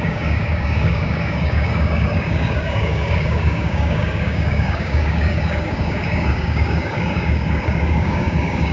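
Steady low rumble of a ship's engines and machinery heard on the bridge.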